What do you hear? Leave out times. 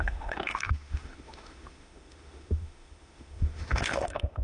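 Water splashing and sloshing around a kayak being rolled over and back up, heard from a camera on its deck.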